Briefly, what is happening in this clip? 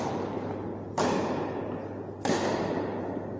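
Tennis rally.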